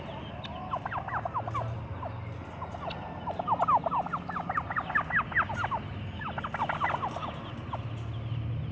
Sound effects > Animals
Fowl - Turkey; Two Turkeys Yelping, Close Perspective
Two turkeys clucking or yelping.
barn, cluck, farm, poultry, turkey, yelp